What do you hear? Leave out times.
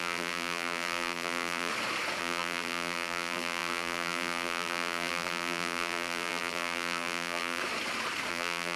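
Mountain stream running over rocks, a steady rush of water.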